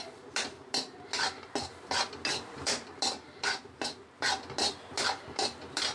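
Metal spatula knocking and scraping against a metal kadhai, about two to three strokes a second, as a thick spiced besan mixture is stirred and pressed while it roasts.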